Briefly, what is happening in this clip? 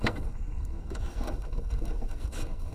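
Wind rumbling on a chest-mounted action-camera microphone, with scattered sharp knocks and bumps of the crab net and feet on a small fiberglass boat's deck.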